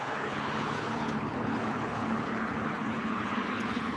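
1968 Mercury Cougar's V8 engine idling steadily with the hood open, a constant running noise with a low hum under it.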